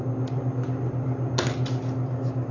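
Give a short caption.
Steady low hum of a machine in a small room, with a few faint clicks.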